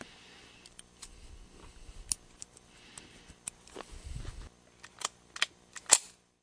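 Cartridges being pressed one by one into a Ruger 10/22 rifle's magazine by hand: a run of irregular sharp metallic clicks with some handling rumble, the loudest click a little before the end.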